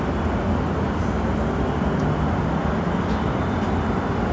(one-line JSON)
{"title": "Poznan, balcony - cicadas during soccer game", "date": "2014-07-05 22:12:00", "description": "walking out to take a breather on a muggy evening. cicadas swarm the wild field, snatches of a soccer game commentary sneaking in from the apartment. sleepy night ambience over the Jana III Sobieskiego housing estate.", "latitude": "52.46", "longitude": "16.90", "timezone": "Europe/Warsaw"}